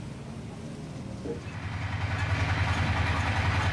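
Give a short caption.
An engine running low.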